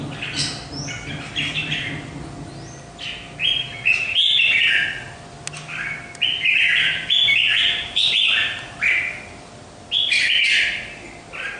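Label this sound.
bulbul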